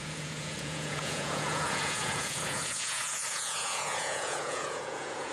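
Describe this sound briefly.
Radio-controlled model jet taking off and passing close.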